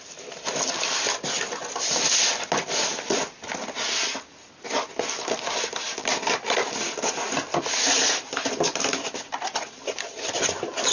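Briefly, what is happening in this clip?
Scissors scraping and snipping through layers of packing tape on a cardboard box, with irregular cardboard rustling, crinkling and sharp clicks.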